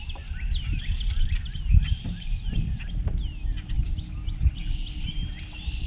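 Many birds chirping and calling at once, a dense run of quick, overlapping sweeping chirps, over a low rumble. A steady low hum comes in a little past halfway.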